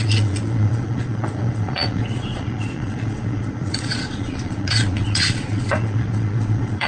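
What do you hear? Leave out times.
Kitchen utensils and dishes clinking and knocking in scattered taps.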